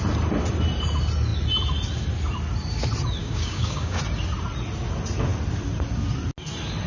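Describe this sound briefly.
Outdoor ambience: birds chirping and calling in short scattered notes over a steady low background rumble.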